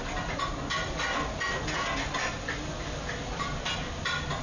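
Metal spoon and fork clinking and scraping against a plate of noodles, an irregular run of short clicks.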